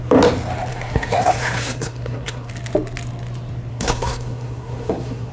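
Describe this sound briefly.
Watch box being unwrapped by hand.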